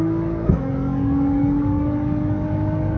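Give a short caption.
Sports car engine at full throttle in a roll race.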